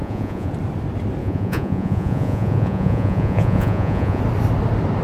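Low rumble of road traffic, swelling from about one and a half seconds in and dropping away near the end, with a couple of faint clicks.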